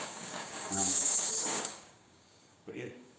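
Oxy-acetylene torch flame hissing while heating an aluminium part to anneal it. The hiss swells about half a second in, then cuts off suddenly about one and a half seconds in.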